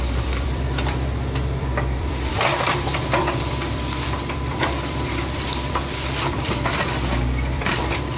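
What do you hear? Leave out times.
Kubota U-45 mini excavator's diesel engine running steadily under load while the bucket digs and scrapes through dirt and roots, with irregular crunching and cracking on top.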